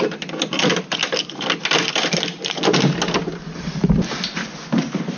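A key on a key ring turning in an old door lock: a quick run of metallic clicks and jangling rattles that thins out after about three seconds, as the door opens.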